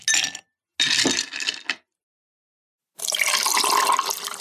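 Ice cubes dropping into a glass, clinking twice in the first two seconds, then after a short pause a drink pouring steadily into the glass, starting about three seconds in.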